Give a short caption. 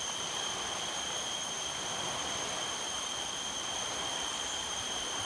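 Rainforest insects buzzing in a steady high-pitched drone, over a faint even hiss.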